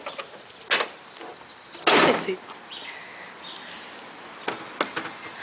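A car hood being closed: a lighter knock about half a second in, then the hood slamming shut about one and a half seconds in, ringing on briefly. A few light ticks follow near the end.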